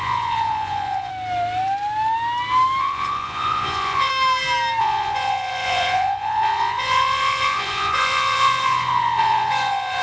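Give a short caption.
Hungarian ambulance siren heard from inside the vehicle.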